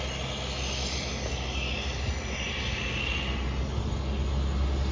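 Cessna Grand Caravan amphibian's turboprop engine and propeller running at taxi power: a steady low drone with a hiss above it, growing slowly louder toward the end.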